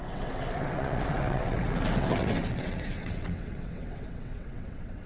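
A motor vehicle passing on the road, its noise swelling to a peak about two seconds in and then slowly fading.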